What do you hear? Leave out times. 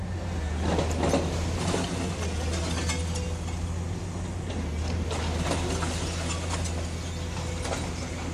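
A long-reach demolition excavator's engine running steadily under load while its arm breaks and drags masonry rubble, with irregular crashes and scraping of broken brick and concrete.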